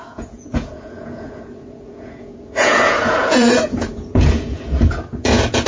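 A person's heavy breath with a short vocal sound, followed by several light knocks and clicks of objects being handled.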